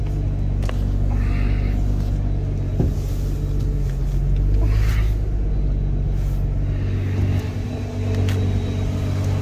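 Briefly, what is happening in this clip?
Nissan GT-R R35's twin-turbo V6 idling steadily, a deep, even engine note.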